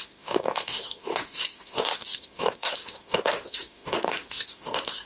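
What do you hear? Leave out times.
A person chewing dry, gritty baked clay pot crumbles and powder.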